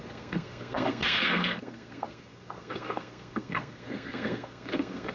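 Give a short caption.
Scattered footsteps and small knocks of someone walking into a room.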